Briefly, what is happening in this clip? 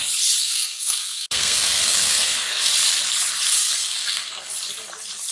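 Climbing perch frying in oil in an iron wok, a loud steady sizzle with small crackles.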